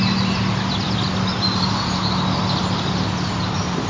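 Small birds chirping and trilling, over a low steady hum that slowly fades away.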